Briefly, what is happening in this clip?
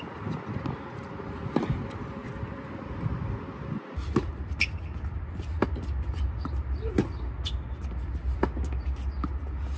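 Tennis rally on a hard court.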